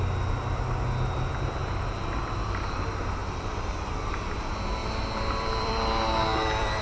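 Radio-controlled Super Cub LP's brushed electric motor and propeller whining in flight, growing louder and shifting in pitch as the plane passes near, about two-thirds of the way through. Wind rumbles on the microphone.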